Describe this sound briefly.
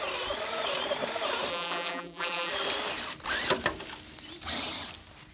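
Scale RC crawler truck's electric motor and gears whining as it drives, the pitch wavering with the throttle.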